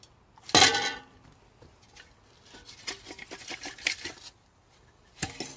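Metal pot clanking: one loud ringing clang about a second in, a run of light rattling clinks in the middle, and another ringing knock near the end.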